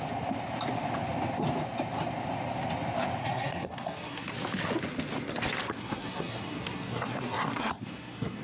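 Carrier gas furnace running with a steady mechanical hum, mixed with irregular knocks and clatter. A sharp knock comes about seven and a half seconds in, after which the sound is a little quieter.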